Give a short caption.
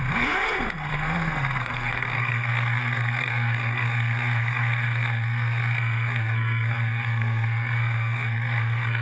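Small combustion engine of a radio-controlled off-road car, heard from a camera mounted on the car, revving up and falling back over and over as it is driven on dirt.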